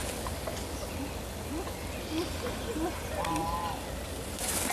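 Outdoor ambience of faint, distant voices and chirps. A short wavering call sounds a little past the middle, and a brief rustle comes near the end.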